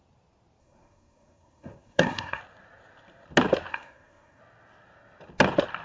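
Nail gun firing three times, driving nails through OSB sheathing into the wall framing; each shot is a sharp double crack, about a second and a half to two seconds apart. A faint steady high whine holds between the shots.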